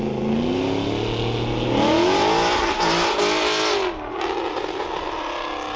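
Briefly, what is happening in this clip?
Ford Mustang accelerating away, its engine revving with the pitch climbing.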